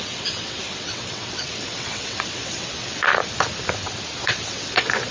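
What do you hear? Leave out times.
Stones clacking and knocking against one another as rocks are set by hand into a fire ring, in irregular single strikes, with one louder clack late on. Faint bird chirps in the background.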